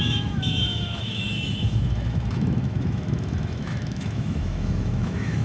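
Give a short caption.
A steady low rumble with a faint constant hum under it, running throughout.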